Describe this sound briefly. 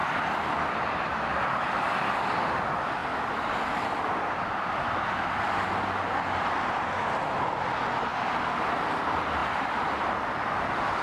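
Motorway traffic passing steadily: tyre and engine noise of lorries and cars.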